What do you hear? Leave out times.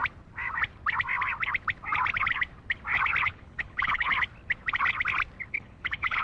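Common quail calling: rapid short notes repeated in dense runs with brief pauses between them. This is a lure call meant to draw in male quail.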